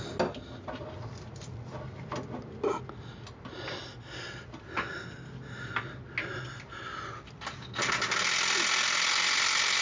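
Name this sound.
power wrench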